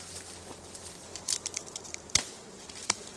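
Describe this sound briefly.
Dwarf honey bees buzzing around their disturbed comb, a faint steady hum, while dry reed stems rustle and snap sharply several times as hands work through them.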